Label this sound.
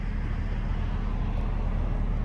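vehicle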